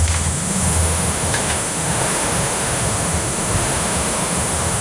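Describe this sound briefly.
Air-resistance rowing machine's flywheel being rowed hard: a steady rushing whoosh.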